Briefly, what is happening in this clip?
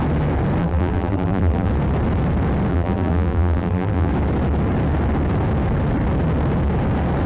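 Gerle-2 open-cockpit biplane in flight: the engine and propeller drone steadily under a loud rush of wind across the open cockpit.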